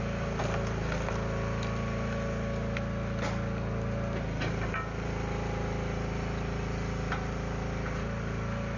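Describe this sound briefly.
Small engine of a log splitter running steadily.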